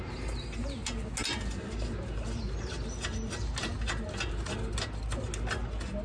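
Brake caliper being fitted back over the front rotor by hand. A quick pair of sharp knocks comes about one and a half seconds in and is the loudest sound, followed by a few light ticks as the caliper is handled into place.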